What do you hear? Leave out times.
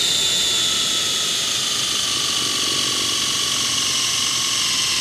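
Kingblue KM18QE cordless drill boring a 15 mm wood bit into a log of dense jackfruit wood.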